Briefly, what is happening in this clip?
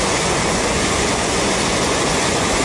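River rapids: fast white water rushing loudly and steadily.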